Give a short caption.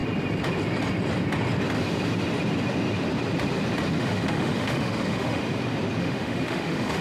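Freightliner Class 66 diesel locomotive.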